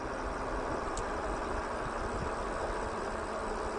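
Wind rushing over the microphone with road noise from a moving e-bike: a steady, even rush with a heavy low rumble.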